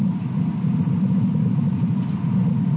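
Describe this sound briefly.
Steady low rumble of outdoor background noise picked up by a nest-cam microphone, unchanging throughout, with a faint steady high hum above it.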